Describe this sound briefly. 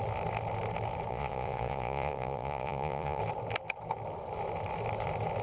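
Steady wind and road noise from a road bicycle moving at speed, muffled rumble heard on the ride-along camera's microphone, with a few brief clicks.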